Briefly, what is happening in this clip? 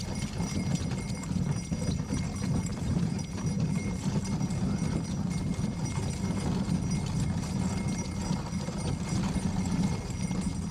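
Hoofbeats of a pair of small driving horses moving in harness over packed snow, over a steady low rumble.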